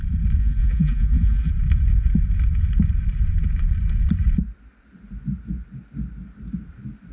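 Beans and sausages bubbling thickly in a steel frying pan over a wood campfire, with sharp crackles, for nearly five seconds. Then it cuts suddenly to a knife sawing through a crusty loaf of bread in short, uneven strokes, two or three a second.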